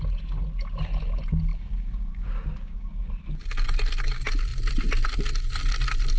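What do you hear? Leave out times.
Shallow sea water sloshing and splashing around a wading crab hunter, over a steady low hum.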